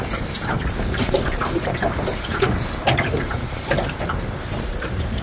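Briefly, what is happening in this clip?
Kina (New Zealand sea urchin) being pried and cracked open by gloved hands: irregular crackles, clicks and wet squelches of shell and spines, over a steady low rumble.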